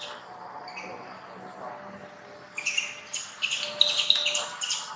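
Small birds chirping in quick runs of high notes: a brief chirp at the start, a lull, then a busier run of chirps from about three seconds in.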